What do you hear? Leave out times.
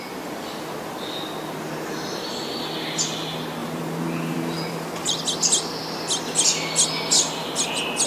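House finch and brown-headed cowbird nestlings begging with high, short chirps.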